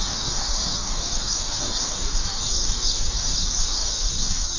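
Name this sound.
insects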